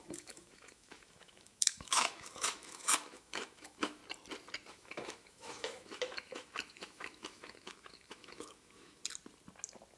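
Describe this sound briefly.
Close-up mouth sounds of eating: crunching and wet, smacking chewing of French fries and a cold-cut deli sandwich with lettuce, pickles and potato sticks.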